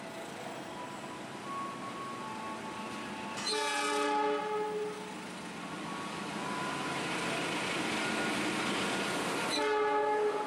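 A KAI diesel locomotive sounds its multi-note horn twice as it approaches hauling passenger coaches: a longer blast about three and a half seconds in and a shorter one near the end. Between the blasts the engine and wheel noise grows steadily louder.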